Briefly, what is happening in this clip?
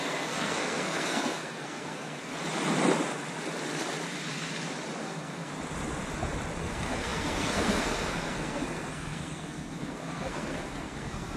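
Small waves breaking and washing up a shingle beach in a steady rush, with louder surges several times as bigger ones come in. Wind buffets the microphone.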